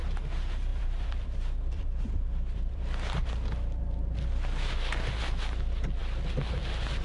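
Car cabin noise picked up by a dashcam: a steady low rumble from the car's engine and tyres as it moves slowly, with a rushing hiss that swells and fades several times.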